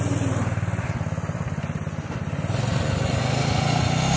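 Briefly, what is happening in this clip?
Harbor Freight Predator 212 single-cylinder engine on a small tractor running as the tractor works through water, its note shifting up and down with throttle and load.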